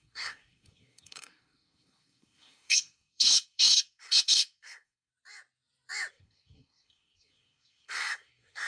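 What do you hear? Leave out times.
Black francolin calling: short, loud, scratchy notes in several groups.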